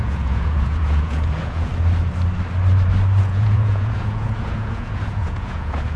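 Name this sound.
footsteps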